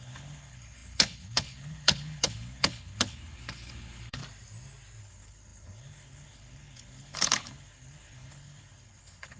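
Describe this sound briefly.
Sharp knocks and taps of a machete striking bamboo and of split bamboo slats clattering together as they are laid out, coming in short clusters. A steady high-pitched insect drone runs underneath.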